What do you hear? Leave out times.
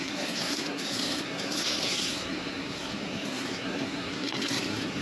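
Steady rushing outdoor noise.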